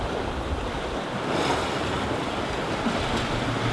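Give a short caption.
Water rushing past a sailboat's hull with wind noise while under way.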